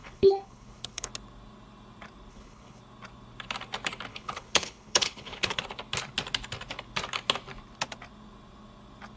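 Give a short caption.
Typing on a computer keyboard in two long bursts of rapid, irregular keystrokes, with two short beeps in the pause between them.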